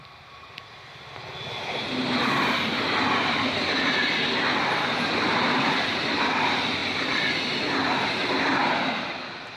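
Red DB regional electric multiple-unit train passing close by at a level crossing: its noise rises about a second in, holds for about seven seconds with a rhythmic clatter of wheels over the rails, then fades as it moves away.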